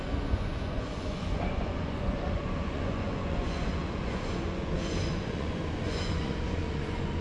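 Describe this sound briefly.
Train moving along the platform tracks: a steady rumble of wheels on rails.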